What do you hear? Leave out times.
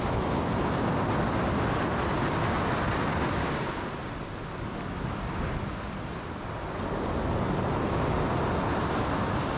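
Surf on a sandy beach: waves breaking and washing up the sand.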